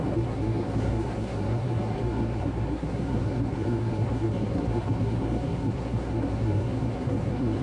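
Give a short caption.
Wood lathe running steadily with a constant motor hum, spinning a resin pen blank with nothing cutting or touching it.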